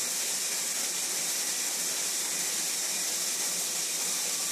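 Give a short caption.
Steady, unbroken machine hiss from a two-colour Aurelia Elite sheet-fed offset press and its equipment.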